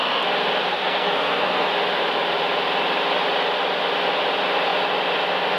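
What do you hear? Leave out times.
Steady cockpit noise of a light aircraft in flight on final approach: engine, propeller and airflow running at one even level.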